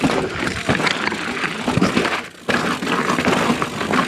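Mountain bike rolling fast over loose rock and gravel, its tyres crunching and the frame and parts rattling over the bumps, with a brief lull about two and a half seconds in.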